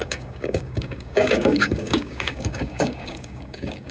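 Irregular light clicks and knocks of footsteps and gear being handled on a wooden deck. A brief voice sound comes about one and a half seconds in.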